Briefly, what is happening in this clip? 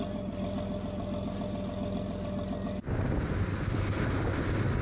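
A boat's engine drones steadily.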